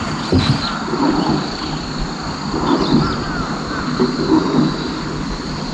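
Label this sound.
birds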